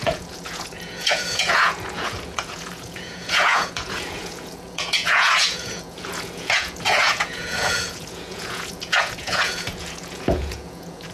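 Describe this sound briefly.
Metal fork stirring and mashing wet chicken salad in a plastic mixing bowl.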